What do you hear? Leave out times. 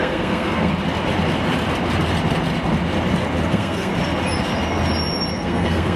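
A freight train of empty container flat wagons rolls past, its wheels clicking over the rail joints with some wheel squeal, over a steady low diesel hum.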